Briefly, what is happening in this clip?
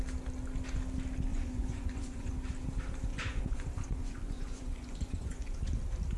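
Shiba Inu puppies and a dog eating from bowls: wet lapping and chewing clicks over a heavy low rumble.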